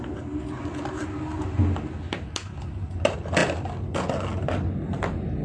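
Irregular clicks and small rattles of bangles and their plastic packaging being handled, as one bracelet is put away and the next is picked out. A low rumble builds in the background near the end.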